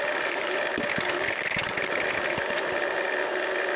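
Wood lathe running with a steady low hum. A single sharp click comes about a second in, followed by about a second of faint ticking.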